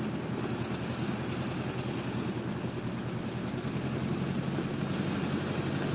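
Stinson 108's Franklin six-cylinder air-cooled engine and propeller, heard from inside the cabin, running steadily at an even pitch while the plane taxis.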